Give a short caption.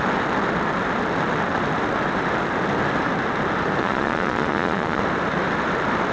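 Steady rush of airflow over the microphone of a keychain camera mounted on the wing of an RC glider in flight; an even hiss with no motor whine in it.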